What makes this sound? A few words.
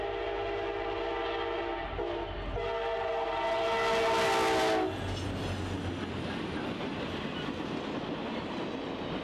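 train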